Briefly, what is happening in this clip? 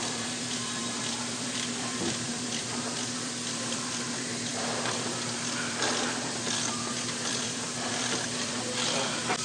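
Steady rushing background noise of an aircraft maintenance hangar with a low hum, broken by a few faint knocks and clicks of propeller-hub hardware being handled.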